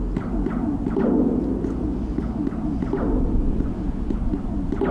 Highfield Campus, Southampton, UK - 015 Sculpture
contact mikes on two of four uprights of Justin Knowles' Steel Forms
University Rd, Southampton, UK, 15 January 2017, ~18:00